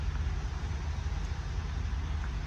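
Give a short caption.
Steady low background rumble outdoors.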